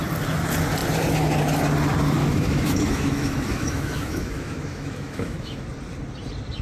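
A car passing on the street, its engine hum and tyre noise building to a peak about one and a half to two and a half seconds in, then fading away.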